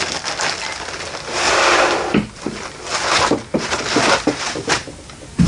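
Plastic bag crinkling and rustling and a foam packing end cap scraping as they are worked off a subwoofer, with several sharp clicks in the middle and one heavy thump about five and a half seconds in.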